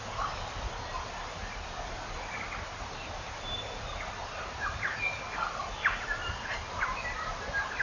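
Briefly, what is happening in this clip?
Birds singing and calling.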